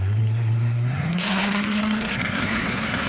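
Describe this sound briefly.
Classic Ford Mustang fastback's engine idling loudly and steadily.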